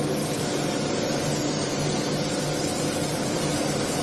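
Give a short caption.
Steady drone of a spray-painting workshop's dust-extraction ventilation: a constant machine hum with an even hiss over it.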